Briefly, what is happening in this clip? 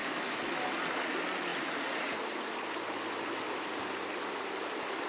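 Steady rush of running water, even and unbroken, with a faint low hum beneath it.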